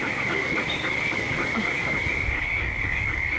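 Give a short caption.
A chorus of frogs calling in one steady, unbroken band.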